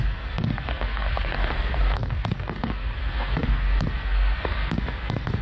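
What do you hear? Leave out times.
Aerial firework shells bursting in quick succession during a fireworks display.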